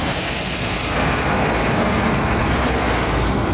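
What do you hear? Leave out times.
Road traffic at a checkpoint.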